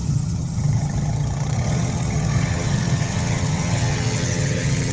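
Honda ATV engine running at a steady low speed as the quad crosses soft sand close by. The note grows a little louder and steadier over the second half.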